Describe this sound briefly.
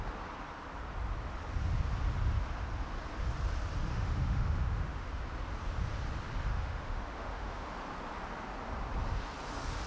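Kotoden Shido Line electric train approaching slowly.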